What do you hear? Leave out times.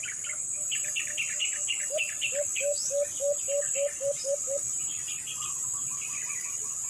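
Forest birds calling over a steady, high-pitched insect drone.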